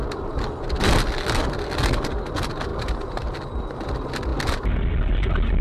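Crunching and a rapid string of sharp cracks inside a crashing car as it tears through trees and brush, its windscreen shattered; loudest about a second in. Near the end it cuts suddenly to a loud, steady low rumble of road noise from another vehicle's dashcam.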